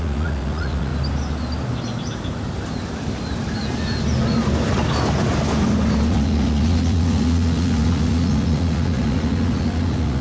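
A steady engine drone, growing louder about halfway through and then easing slightly, with small birds chirping.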